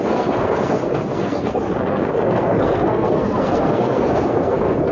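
Steady rush of wind across the microphone mixed with choppy lake water splashing against the hull of a Hobie Outback pedal kayak.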